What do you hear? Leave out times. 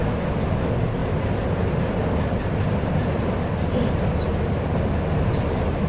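Steady low rumbling background noise with no speech, broken only by a few faint ticks.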